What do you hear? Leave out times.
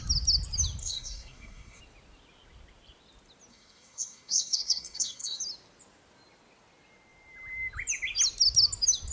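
Small songbirds singing outdoors.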